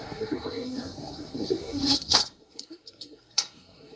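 Pigeons cooing in the background, with a loud knock a little over two seconds in and a single sharp click about a second later. The cooing is fainter after the knock.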